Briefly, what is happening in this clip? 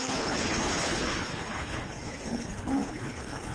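Two-stroke engine of a KTM EXC 300 enduro motorcycle revving up and falling back again and again as it is ridden hard.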